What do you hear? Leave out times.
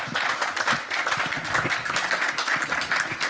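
Small audience applauding steadily, many hands clapping at once.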